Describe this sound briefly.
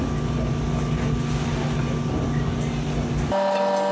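Slabs of tofu frying in oil in a pan, a fine sizzle with small crackles, over a steady whine.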